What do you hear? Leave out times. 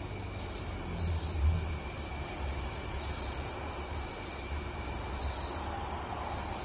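Crickets trilling steadily in a high, even chorus.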